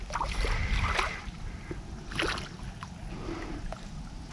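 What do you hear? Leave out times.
Intermittent small splashes and water sloshing as a hooked catfish thrashes at the surface beside a kayak, heard as irregular short bursts over a steady low rumble.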